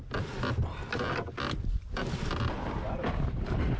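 Knocking and creaking of a loose clamp-on fitting on the side of a canoe as it is worked by hand. The fitting has still not been tightened. Low wind rumble on the microphone underneath.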